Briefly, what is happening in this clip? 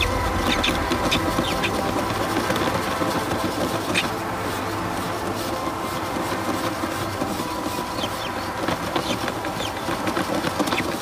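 Newly hatched kestrel chicks cheeping in short, high, scattered calls, with rustling of feathers and wood chips as the female kestrel shuffles down to brood them.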